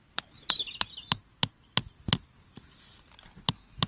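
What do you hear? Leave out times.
Rubber mallet knocking a metal tent peg into grass turf.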